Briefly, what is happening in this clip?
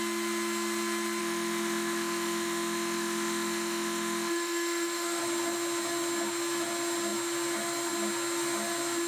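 CNC milling spindle running at speed with a steady high whine while a tapered engraving cutter pockets text half a millimetre deep into a plastic pipe on a rotary fourth axis.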